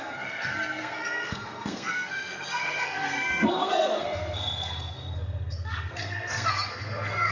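A basketball bouncing on a court floor while spectators shout and talk, echoing in a large hall. A steady low hum with a thin high tone comes in about halfway through.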